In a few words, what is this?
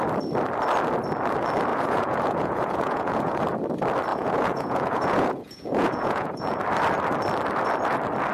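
road noise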